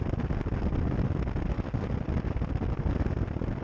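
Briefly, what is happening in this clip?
Car driving on a wet, slushy road: steady wind rumble on the camera's microphone with tyre and road noise.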